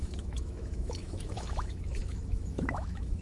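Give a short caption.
Lake water bubbling at the shore's edge: many small, irregular bubbling pops and gurgles over a low steady rumble.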